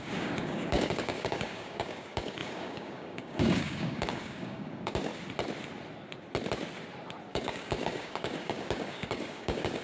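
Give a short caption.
Aerial fireworks bursting in the sky: a continuous run of sharp reports and crackling.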